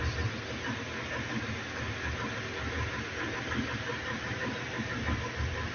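Thick chana dal fry bubbling and popping in a pan on a gas stove, with small pops scattered over a steady low rumble.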